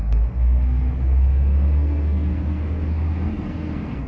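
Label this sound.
rumble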